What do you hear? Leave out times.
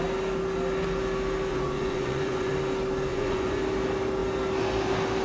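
Canon Colorado large-format roll printer running while it prints, a steady machine hum with one held tone.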